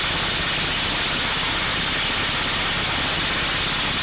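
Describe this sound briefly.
Pneumatic air hammer drilling a power-pole hole through solid rock, with the truck's engine running under it. A loud, unbroken din that never lets up.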